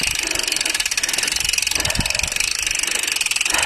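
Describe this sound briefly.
Mountain bike moving up a dirt trail: steady rumble of tyres on dirt and handling noise, with scattered knocks, under a steady high drone.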